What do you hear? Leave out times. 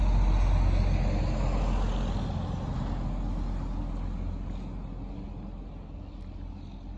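A motor vehicle passing on a nearby road.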